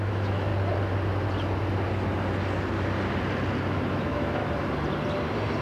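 A steady low electrical hum over a rough, even rumble, with a second, slightly higher tone joining about three and a half seconds in.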